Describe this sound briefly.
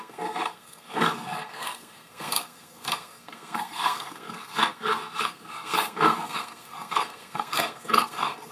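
Drawknife shaving the bamboo backing of a laminated hickory-and-bamboo bow stave.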